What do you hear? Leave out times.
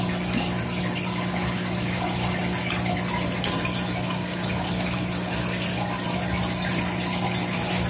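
Cats eating wet cat food.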